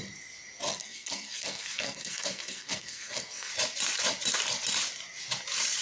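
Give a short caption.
Large tailor's shears cutting through two layers of pattern paper, a string of short snips with the paper crackling.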